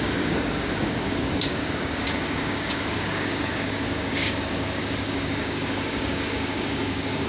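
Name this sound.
thunderstorm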